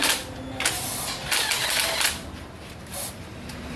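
Aerosol can of brake cleaner sprayed through its extension straw into the engine block's head-bolt holes, in several short hissing bursts, the longest cluster midway.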